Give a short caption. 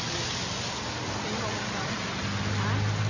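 Steady hiss and rumble of a car heard from inside the cabin.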